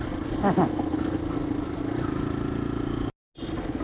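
Sport motorcycle engine running at a steady cruising speed while riding, with road and wind noise, and a brief sharper sound a little under a second in. The sound cuts out completely for a moment about three seconds in.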